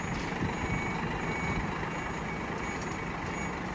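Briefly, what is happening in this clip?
Heavy truck tractor unit hauling a lowbed trailer of crane parts.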